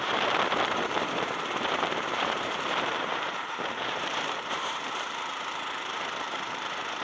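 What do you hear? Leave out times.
Go-kart engine running at speed under a dense crackling wind rush on the onboard camera's microphone, swelling and easing slightly through the lap.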